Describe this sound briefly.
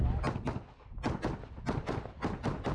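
Dozens of pistol shots from a competition handgun, fired in fast pairs and strings.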